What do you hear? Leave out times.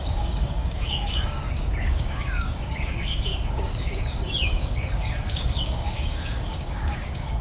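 A chorus of small birds chirping.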